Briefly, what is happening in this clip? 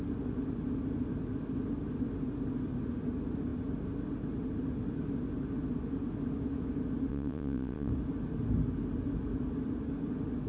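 Steady low rumble heard from inside a car cabin, muffled.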